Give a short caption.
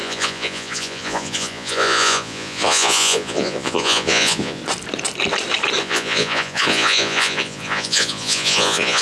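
Close-miked mouth sounds of eating rice and fish curry by hand.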